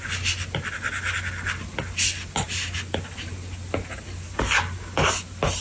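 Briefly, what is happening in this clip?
Apple Pencil tip stroking and tapping on an iPad Pro's glass screen: faint short scratchy strokes with light ticks as the tip touches down, over a low steady hum.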